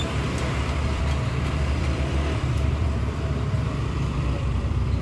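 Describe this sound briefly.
Motorcycle engine running while riding along a town street.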